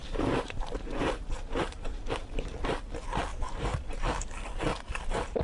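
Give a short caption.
Ice coated in matcha powder being bitten and chewed, a steady stream of crisp crunches.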